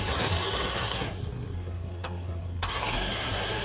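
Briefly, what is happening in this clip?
A 1967 Ferrari 330 P3/4's V12 engine being started. Over a steady low hum there are three short bursts of starter cranking.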